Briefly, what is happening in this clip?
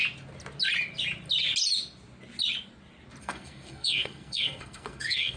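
Lovebirds chirping.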